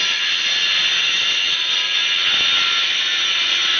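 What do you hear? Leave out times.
Makita XAG12 36-volt (2×18V) cordless 7-inch angle grinder running under load, its disc grinding into concrete with a steady, loud, high-pitched grinding hiss.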